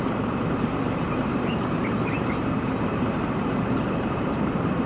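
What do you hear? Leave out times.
African wild dogs twittering: short, high chirps come a few at a time throughout, over a steady low rumble like an idling vehicle engine.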